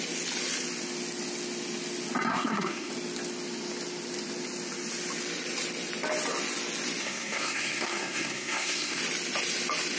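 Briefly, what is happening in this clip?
Scrambled eggs sizzling in a cast-iron skillet while a wooden spatula stirs and scrapes them across the pan.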